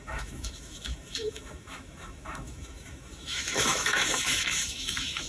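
Black marker drawing small squares on paper, with faint short scratchy strokes. About three and a half seconds in, the sheet of paper is picked up and handled, rustling louder with one sharp crackle.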